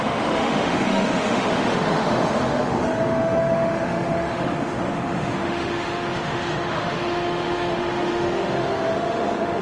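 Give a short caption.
Approaching CN freight train's GE ET44AC diesel locomotives running at a distance.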